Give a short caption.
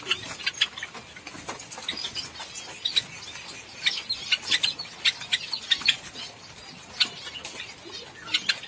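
A colony of Java sparrows, mostly white ones, chirping: many short, high chirps scattered throughout, overlapping one another.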